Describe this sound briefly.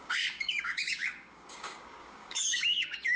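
Pet cockatiels calling.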